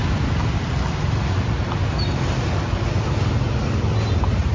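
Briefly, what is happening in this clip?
Road traffic.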